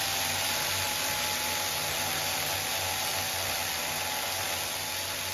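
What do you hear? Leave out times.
Corded electric drill boring into ceramic wall tile, running steadily.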